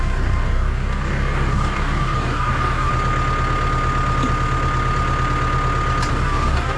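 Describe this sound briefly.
Tractor engine running steadily with a steady whine, powering a tractor-mounted hydraulic fence-post driver.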